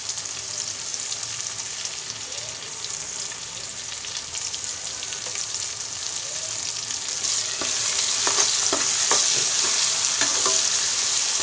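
Tomato, onion and garlic tadka sizzling in hot oil in a metal kadhai. A little past halfway the sizzle grows louder and a spoon stirs through it, clicking and scraping against the pan.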